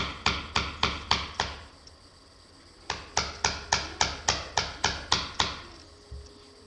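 Hammer tapping a screwdriver into an old battery: a quick run of about nine ringing metallic strikes, about three a second, then after a pause of about a second and a half another run of about ten.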